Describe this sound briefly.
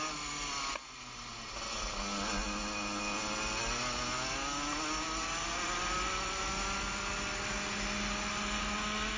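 Single-cylinder two-stroke engine of a 125cc Junior Max racing kart under race load, heard from on board. Its note climbs along the straights and drops each time the throttle comes off for a corner.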